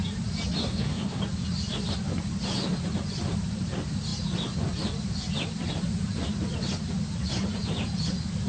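Small birds chirping: short, high notes, some falling in pitch, a few each second, over a steady low rumble.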